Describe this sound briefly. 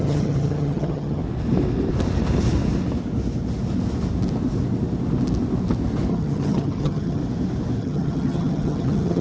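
Inside a city bus: the bus engine and running gear make a loud, rough, steady noise. The rider takes it for a tired, struggling engine.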